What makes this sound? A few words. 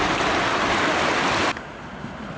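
river rapids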